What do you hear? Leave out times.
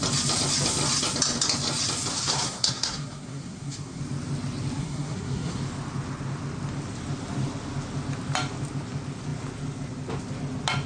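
Food frying and sizzling in a wok over a gas burner while a metal ladle stirs, scrapes and knocks against the wok and pans, under a steady low drone.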